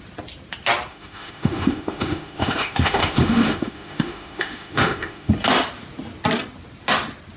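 Rubber bands being stretched around a small wooden box to clamp a freshly glued joint: a few sharp snaps of band against wood, the loudest about five and a half seconds in, with soft rustling and handling of the box between them.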